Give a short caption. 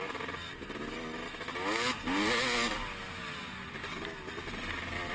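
Dirt bike engine under hard riding, its pitch repeatedly rising and falling as the rider works the throttle and shifts, heard from the rider's helmet with a steady rush of wind and track noise underneath.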